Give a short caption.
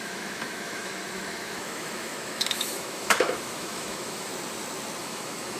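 Cotton candy machine running with a steady whir as its heated spinning head throws out sugar floss.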